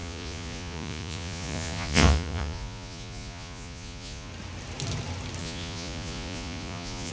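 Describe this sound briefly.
Rain falling on wet stone paving, with scattered drops ticking, over a low steady hum.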